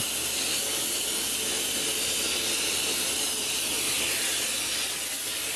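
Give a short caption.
Gravity-feed compressed-air spray gun spraying primer onto a fiberglass car body.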